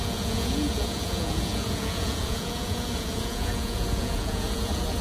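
Diesel engine of heavy earthmoving machinery running steadily, a low rumble with a faint even hum over it.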